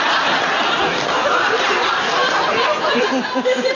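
Studio audience laughing, a crowd of many voices laughing together steadily.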